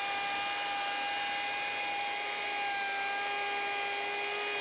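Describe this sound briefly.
Compact router running steadily with a constant whine, cutting a shallow 2 mm groove into plywood with a straight cutter guided along a track. It grows slightly louder as the cut goes on.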